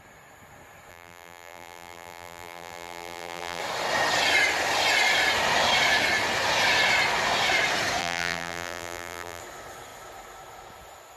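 VR InterCity train of double-deck passenger coaches passing at speed: a rush of wheels on rail that swells as it approaches, is loudest for about four seconds as the coaches go by with a high wavering ring over it, then fades as the train moves away.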